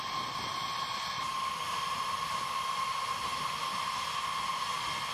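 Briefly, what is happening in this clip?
B-52H Stratofortress's TF33 turbofan jet engines running at idle on the ground: a steady, high whine over a rushing hiss.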